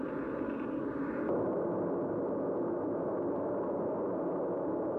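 Steady drone and rush of jet aircraft engines, the tone shifting slightly about one and a half seconds in.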